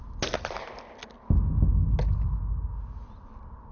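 Inside a skeet trap house, the throwing machine releases a clay target with a sharp clack, and about a second later a shotgun shot arrives as a muffled, low boom that dies away over a couple of seconds.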